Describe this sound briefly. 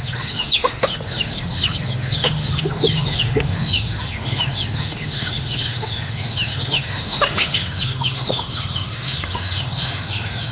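A flock of chickens calling, with a dense, continuous stream of short high peeps that each drop in pitch, and a few louder sharp calls.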